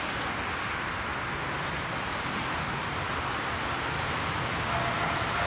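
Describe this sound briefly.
Steady rushing background noise with no rhythm, recorded on site at the cages.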